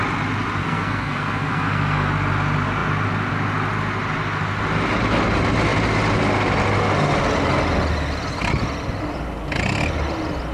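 Farm tractor with a front-end loader running steadily as it hauls a bucket of dung; the engine grows louder about halfway through, then eases. Two short knocks come near the end.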